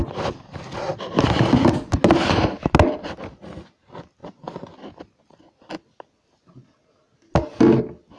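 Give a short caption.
Handling noise from a camera being moved and propped into position.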